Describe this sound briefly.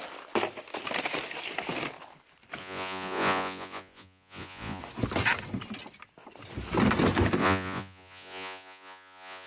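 Junk being shifted about in a wooden trailer: several spells of clattering, knocking and scraping.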